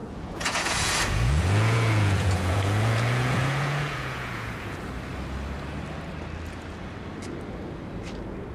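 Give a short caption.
Car engine started: a short burst of the starter.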